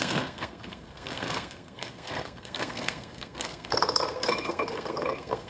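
Frozen blueberries poured from a plastic bag into a bowl: the bag crinkles as the hard berries patter and clink into the bowl. The clinking gets louder and rings briefly from about three and a half seconds in.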